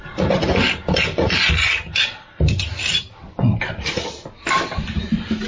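Hand rasping: a quick, uneven series of scraping strokes worked back and forth against a hard edge, thinning out near the end.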